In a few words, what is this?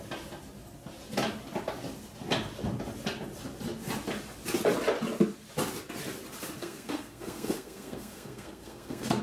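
metal clatter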